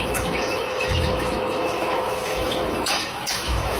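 Great Dane licking a person's face: faint wet smacking of its tongue and mouth on skin, with a few sharper smacks, one just under half a second in and two more about three seconds in.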